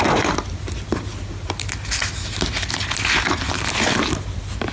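Plastic page protectors and clear transparency sheets crinkling as pages are turned in a ring-bound album, in several short rustles.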